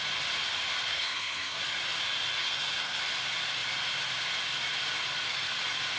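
A loud, steady rattling clatter sounded without pause while the chalice is elevated at the consecration.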